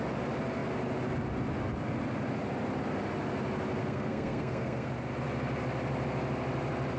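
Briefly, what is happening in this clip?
Loud, steady drone of the barge's large diesel generator engines running in the enclosed engine room, a dense low hum with a noisy roar above it and no change in pace.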